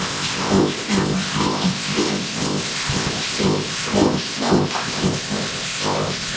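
A sandbag of ore being hauled up a wooden chute on a rope, scraping and rattling along the planks with a steady hiss and a pulse about twice a second.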